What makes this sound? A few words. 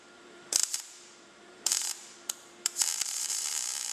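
MIG welder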